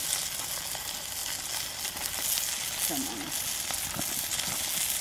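Burger patties and scallops sizzling steadily on aluminium foil over a wood fire, with scattered small pops, as a thin stream of liquid is poured onto the patties.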